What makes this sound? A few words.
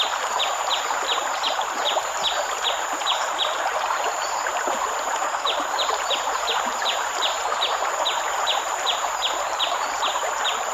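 stream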